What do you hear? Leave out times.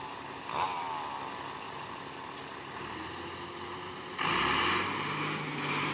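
Chainsaw sawing through a large felled log.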